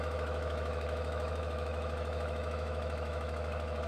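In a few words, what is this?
diesel engine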